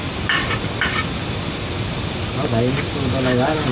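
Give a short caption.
Steady high-pitched insect chorus throughout.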